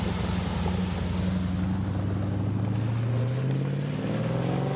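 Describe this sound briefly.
Off-road SUVs, among them a Jeep Wrangler and a Lexus GX, driving one after another through a shallow creek crossing: engines running while water splashes and rushes around the tyres, with some wind on the microphone.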